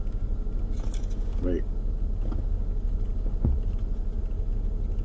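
Steady low hum inside a car, with a few soft clicks and knocks as a metal spoon digs into a carton of hard ice cream.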